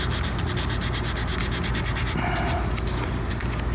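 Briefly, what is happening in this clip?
Hand sanding with 400-grit abrasive paper on the bite area of a hard rubber mouthpiece: a steady, fast rubbing rasp as the paper is worked back and forth to smooth out the coarser scratches in the repair.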